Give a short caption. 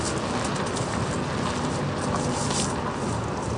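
Plastic barricade tape crackling and rustling as it is pulled off its roll and wrapped around a pole, in short irregular runs, over a steady low hum.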